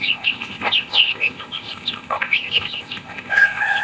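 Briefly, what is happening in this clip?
Chicks peeping rapidly and without let-up while desi hens cluck, as the flock pecks rice off concrete, with scattered sharp pecking taps.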